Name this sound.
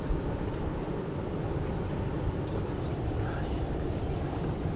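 wind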